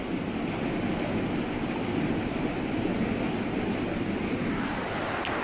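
Steady rushing room noise in a large prayer hall with ceiling fans overhead, and a short, thin high-pitched click about five seconds in.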